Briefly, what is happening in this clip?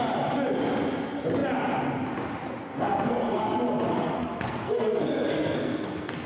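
Basketballs dribbled on a hardwood gym floor, repeated sharp bounces, amid voices in a large echoing gym.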